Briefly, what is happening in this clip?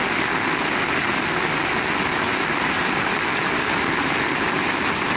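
Heavy rain pouring steadily and evenly, with no let-up.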